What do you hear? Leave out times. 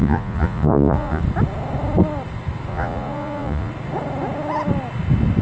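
Young puppies whimpering.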